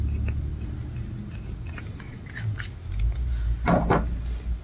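Small tools and a resin bottle being handled: faint scattered ticks and taps, then two sharp clicks close together about four seconds in.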